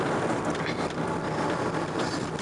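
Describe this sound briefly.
Car driving at steady speed, heard from inside the cabin: an even rush of tyre and road noise over a low, steady engine hum.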